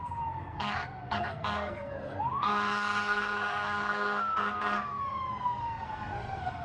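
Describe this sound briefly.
Emergency vehicle's wail siren.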